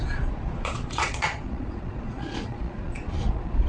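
Crunching of a bite into a raw green bell pepper stuffed with cream cheese: three sharp crunches about a second in, then a few softer crunches of chewing.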